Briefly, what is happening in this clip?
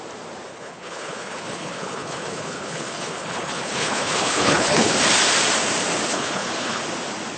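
Ocean surf breaking on the beach.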